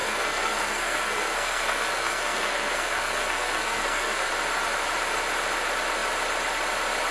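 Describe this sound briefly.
Honda 2.3-litre four-cylinder engine idling steadily, heard up close in the engine bay, with its ignition coil firing.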